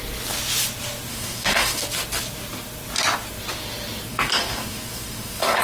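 Desk handling noises: a sharp tap about a second in, then three short clatters and rustles about a second apart, as a smartphone on a small tripod and the art supplies around it are handled on a wooden desk. A faint steady room hum lies underneath.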